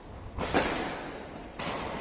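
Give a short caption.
Badminton rally.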